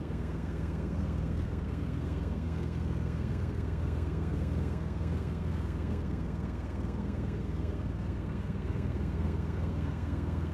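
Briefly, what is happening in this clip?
Small engine of a ride-on miniature tractor train running steadily as it pulls the cars, a constant low drone.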